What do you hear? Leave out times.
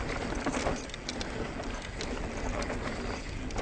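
Specialized Stumpjumper EVO 29 mountain bike being ridden over dirt singletrack: a steady rush of tyres rolling on the trail with many scattered clicks and rattles from rocks and the bike.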